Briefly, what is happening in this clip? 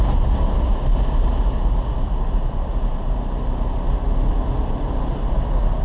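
Car engine with road and wind noise heard from inside the cabin at track speed. The engine note climbs in pitch several times in the first stretch.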